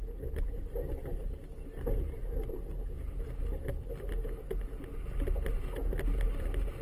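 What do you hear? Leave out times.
Steady, muffled low rumble of wind and choppy water around a small boat riding at a mooring, with most of the sound in the low range.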